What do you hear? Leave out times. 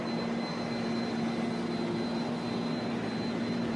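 Several robot vacuums, Roombas and Neatos among them, running at once on carpet: a steady combined whir of suction motors and brushes with a constant high whine.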